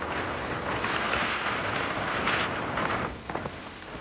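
Wind buffeting the microphone on a moving boat: a loud, steady rumble over the rush of water along the hull, with a few sharp crackles near the end.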